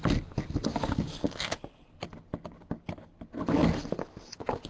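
Trading card box and its packaging being handled and opened by hand: a run of quick clicks, taps and crinkles, with a louder knock nearly four seconds in.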